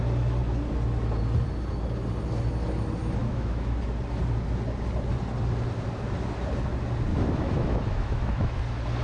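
A boat's motor running steadily under way, with wind buffeting the microphone; the motor's hum drops back for a moment about two-thirds of the way through, then picks up again.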